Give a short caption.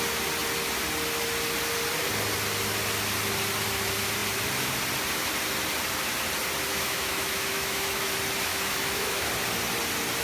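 Waterfall rushing: a steady, even wash of water cascading over limestone terraces.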